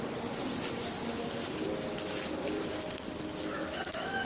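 Dry grass being handled and snapped, giving a few sharp crackles and rustles, over a steady high buzz of insects. A bird chirps near the end.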